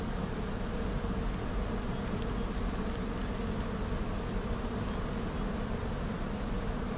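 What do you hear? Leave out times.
Many bees buzzing steadily as they forage at a tree in full blossom, a continuous low drone.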